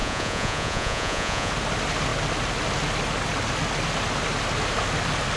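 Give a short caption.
Steady rush of a small creek cascading over rocks.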